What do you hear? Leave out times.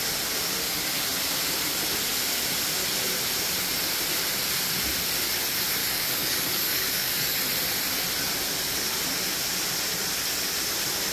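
Artificial biodome waterfall pouring steadily: a continuous, even hiss of falling water splashing down.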